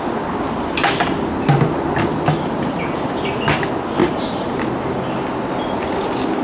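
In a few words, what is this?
bucket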